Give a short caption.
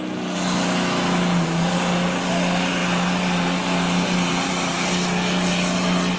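A competition pulling tractor's engine at full throttle, dragging the weight sled down the track.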